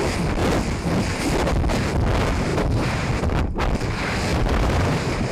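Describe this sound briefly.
Loud, gusty rush of airstream buffeting the onboard camera's microphone as the rocket's sustainer falls under its 18-inch drogue parachute at about 98 ft/s.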